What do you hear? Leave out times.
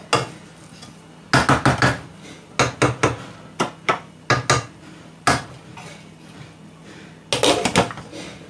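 A spoon stirring and scraping through cooked rice in a wide cooking pan.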